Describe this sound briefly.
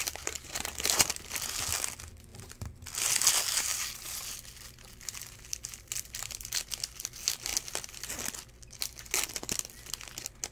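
Foil trading-card pack wrappers being torn open and crinkled by hand, in several bouts of crackling with scattered sharp clicks between them.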